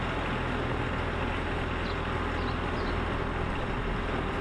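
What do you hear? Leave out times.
Small crawler dozer's diesel engine running steadily under load as it pushes soil and stone with its blade.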